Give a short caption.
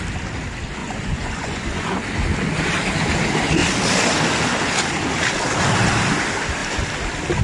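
Big sea waves breaking and washing over rocks as a steady rushing surf, with wind buffeting the microphone.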